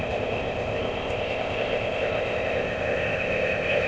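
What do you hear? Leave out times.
O-scale three-rail model train, a steam locomotive pulling freight cars, running along the track with a steady mechanical whir and clatter of wheels on the rails.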